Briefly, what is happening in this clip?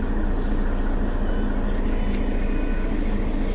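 Mercedes-Benz Citaro facelift city bus's rear-mounted engine idling steadily while the bus stands still.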